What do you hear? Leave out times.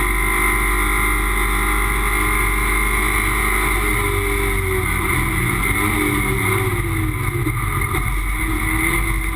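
Toyota MR2 race car's mid-mounted engine heard from inside the cabin, driven hard on track. The engine note rises and falls repeatedly with throttle and gear changes.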